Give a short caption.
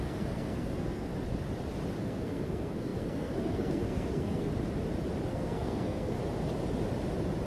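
Ocean surf: waves breaking and washing up over sand among rocks, a continuous rushing that swells and ebbs.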